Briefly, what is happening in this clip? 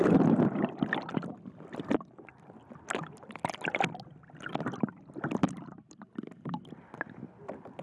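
Pool water splashing and sloshing around a camera held at and below the surface.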